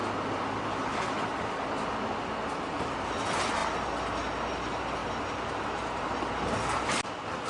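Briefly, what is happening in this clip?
Route bus engine running with road noise inside the passenger cabin; the engine note steps up and down a few times, and occasional sharp rattles and clicks come from the bus fittings.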